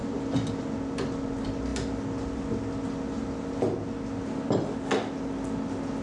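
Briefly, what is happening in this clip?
Steel bar clamps and quick-release clamps clinking and knocking as they are set and tightened on glued wood laminates, several sharp metallic clinks over a steady hum.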